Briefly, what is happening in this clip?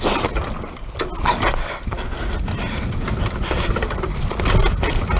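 Mountain bike descending a rough forest trail at speed: constant rattling and clattering of the bike over roots and bumps, with tyre noise on dirt and a low wind rumble on the microphone.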